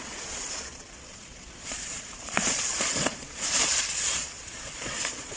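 People walking through tall, dense grass: the grass swishes against legs and clothing in uneven rustling bursts with soft footfalls, quieter for a moment about a second in, then picking up again.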